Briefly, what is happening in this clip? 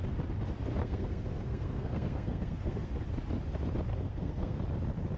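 Steady wind rumble on the action camera's microphone as an open speedboat runs fast over choppy river water, with the rush of water past the hull underneath.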